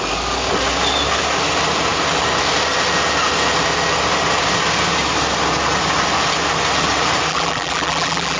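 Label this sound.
bulldozer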